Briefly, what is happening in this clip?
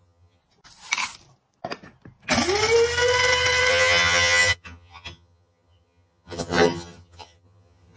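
Cardboard box being handled and opened, with scattered taps and rustles.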